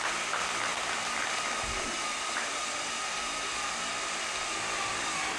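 Electric drive motors of a sponge-padded tracked robot whirring steadily with a thin high whine, with a few faint knocks as it crawls down steps.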